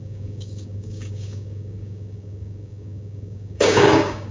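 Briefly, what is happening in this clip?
Small glass vials of sprinkles and glitter being shaken and tapped, their contents rattling and the glass clinking, in three bursts of quick clicks over a faint low hum.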